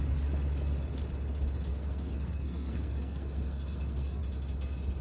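Steady low outdoor background rumble with a bird chirping twice, two short falling chirps about a second and a half apart.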